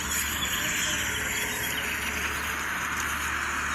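Steady outdoor ambience: an even hiss with a low hum underneath, with no distinct events.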